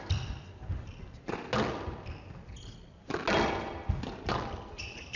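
Squash rally: a series of sharp cracks as the ball is struck by rackets and hits the court walls, the loudest about three seconds in. Short high squeaks of court shoes come in between.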